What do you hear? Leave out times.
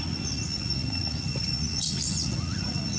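Outdoor ambience: short bird chirps over a steady high-pitched whine and a low rumble.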